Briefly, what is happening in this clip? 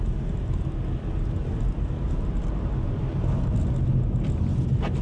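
A tanker semi truck passes on a snow-covered road with a loud hiss of tyres throwing snow.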